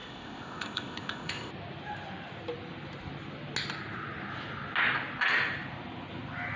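A spatula clicking and clinking against a non-stick pot as a lump of ghee is scraped off into the oil, with two short, louder scraping swishes about four and a half seconds in.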